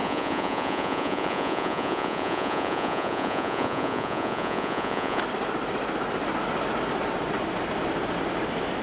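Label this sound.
diesel locomotive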